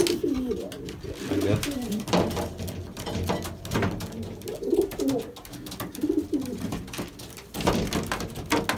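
Racing pigeons cooing, repeated wavering low calls, with a few sharp clicks and knocks from the loft's fittings being handled.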